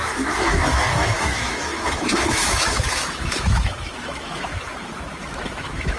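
Shallow pond water splashing and lapping, with a few sharp clicks about two and a half and three and a half seconds in.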